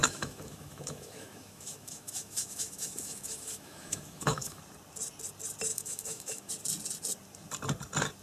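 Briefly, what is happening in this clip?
Small brush dabbing and scraping glue onto the steel claw-pole piece of a motorcycle alternator rotor in quick scratchy strokes, with several sharp clicks and knocks of the metal parts being handled.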